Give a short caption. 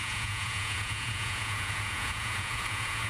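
Steady road and wind noise of a vehicle cruising at highway speed, with a constant low drone underneath.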